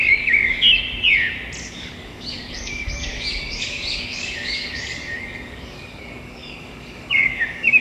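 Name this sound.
bird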